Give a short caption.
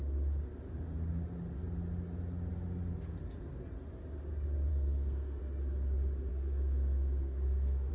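Pilot launch's engines running in a steady low rumble, heard from inside the wheelhouse, swelling and easing at times as the boat manoeuvres alongside a ship.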